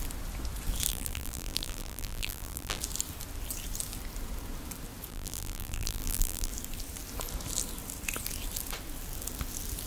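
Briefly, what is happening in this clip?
Hands slick with massage oil rubbing and squishing, making a steady stream of small, irregular wet crackles and clicks.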